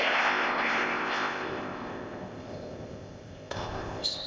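Crowd noise in a sports hall dying away over a couple of seconds, then a single sudden thud near the end.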